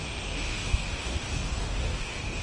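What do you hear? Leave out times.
Wind buffeting the microphone in an open field, a fluctuating low rumble.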